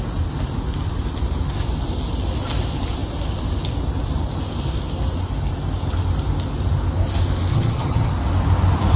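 Pork chop frying in a pan over a fire basket: a soft sizzle with scattered small crackles over a steady low rumble, the sizzle growing louder near the end.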